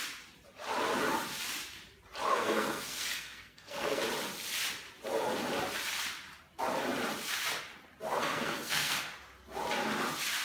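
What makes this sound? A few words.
squeegee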